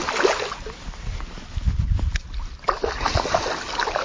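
A hooked trout thrashing at the surface of a shallow river, making irregular splashes over the flowing water as it is played on a fly line.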